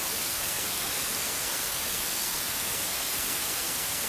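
Loud, steady hiss of TV static, starting abruptly.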